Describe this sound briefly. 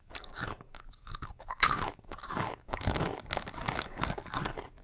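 Close-miked crunching and chewing of Samyang Jjanggu churros, a crisp puffed snack.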